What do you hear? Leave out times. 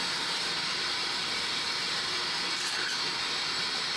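Tap water running steadily from a salon backwash sink faucet into the basin, as an even rushing hiss.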